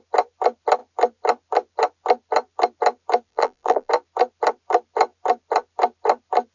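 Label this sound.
clock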